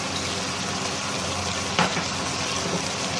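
Spicy catfish and Thai eggplant stir-fry sizzling in a wok, an even hiss over a steady low hum, with one short knock a little past halfway.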